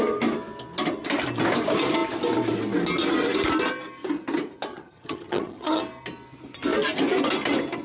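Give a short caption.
Stainless steel cooking pots and lids clanking against one another as they are handled and shifted in a pile, with many irregular metallic knocks.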